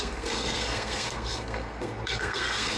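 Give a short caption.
A spoon stirring thick, simmering mutton curry in a granite-coated nonstick pot, with a wet scraping sound and a few knocks of the spoon against the side of the pot.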